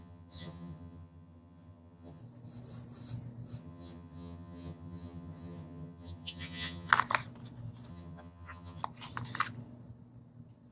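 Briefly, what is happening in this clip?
Paper planner stickers being handled: sheets rustling, stickers peeled from their backing and pressed onto a paper planner page, in scattered soft crinkles and taps.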